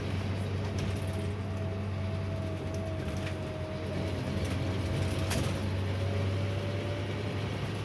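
Scania OmniLink city bus heard from inside the passenger cabin: the diesel engine's steady low drone, with a faint thin whine over it. A single sharp click sounds about five and a half seconds in.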